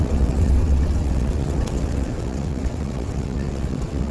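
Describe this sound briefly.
Rain shower falling, a steady hiss.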